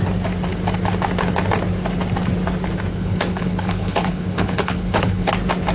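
Sponge dabbing acrylic paint through a stencil onto a paper journal page: faint, irregular soft taps, pressed gently, over a low steady hum.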